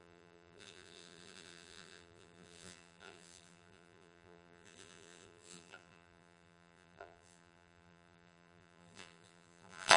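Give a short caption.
Handling noises from shaping a clay bowl on a potter's wheel with a wooden tool: short spells of soft scraping and a few light clicks.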